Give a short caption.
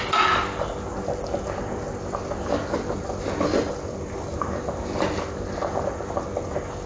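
Kitchen clatter.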